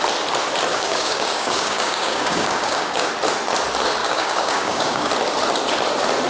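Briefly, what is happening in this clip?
Audience applauding.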